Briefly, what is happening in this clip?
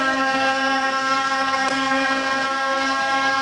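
Plastic stadium horns of the vuvuzela type blowing a continuous, steady, buzzing drone.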